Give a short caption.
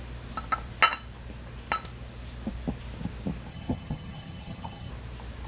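Hard objects clinking and knocking together on a tabletop a few times, as a rabbit nudges the Easter props.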